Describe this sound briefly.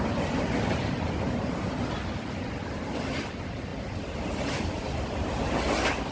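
Intermodal freight train cars rolling past on the track below, a steady noise of wheels on rail, with wind on the microphone.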